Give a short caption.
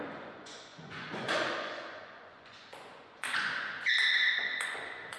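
Table tennis ball striking rackets and the table in a rally.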